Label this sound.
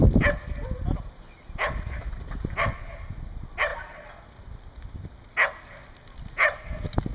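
dog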